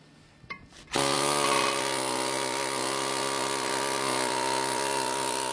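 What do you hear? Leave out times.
Pneumatic air chisel hammering on a concrete block to knock off the rough bumps and slag on its bottom edge.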